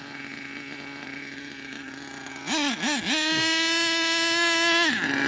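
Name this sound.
RC nitro engine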